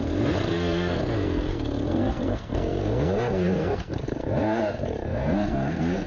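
Enduro dirt bike engines revving up and down in short throttle bursts as the bikes climb a rocky trail, the pitch rising and falling again and again.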